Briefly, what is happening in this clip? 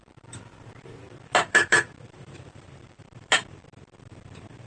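Metal ladle and aluminium pot clinking and knocking against a steel plate while rice is served out, about ten sharp metallic clinks in short clusters with a brief ring after each.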